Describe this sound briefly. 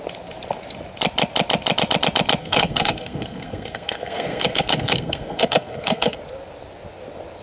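Airsoft gunfire.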